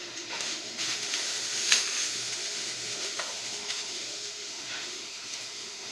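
Minced garlic and onion sizzling in oil in a non-stick wok while a wooden spatula stirs them. The sizzle swells in the first few seconds and then eases, with a few light knocks of the spatula against the pan, the sharpest about two seconds in.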